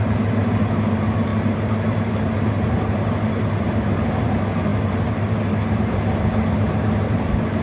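Steady low hum and whir of a small running motor, with a couple of faint ticks.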